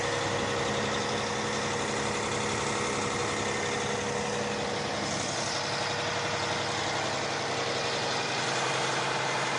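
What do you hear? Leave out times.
Semi truck's yellow-painted Caterpillar diesel engine running at idle with the hood open.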